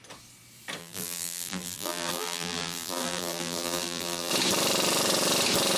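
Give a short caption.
Pneumatic impact wrench running down the new U-bolt nuts that clamp the rear axle, lift block and leaf spring together.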